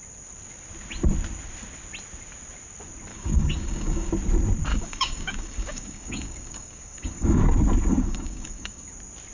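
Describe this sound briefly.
Steady high-pitched drone of rainforest insects, with scattered clicks and bouts of rustling and bumping in the dry leaf litter close to the microphone.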